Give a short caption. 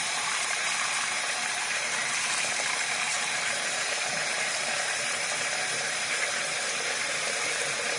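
Tap water running steadily into a sink, an even, continuous hiss.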